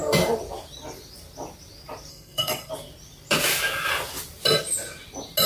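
Spoons and crockery clinking and scraping during a meal: scattered light taps, with two sharper clinks about a second apart a little past the middle.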